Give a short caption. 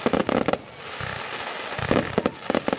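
Aerial fireworks going off in quick succession: many sharp bangs close together, with stretches of dense crackling hiss between the volleys.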